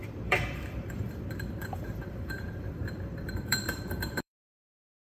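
Light clinks and taps on a glass beaker as powder is tipped in from a plastic weigh boat, over a faint low hum. There is one sharp click about half a second in and a small cluster of clinks near the end. Then the sound cuts off abruptly to dead silence.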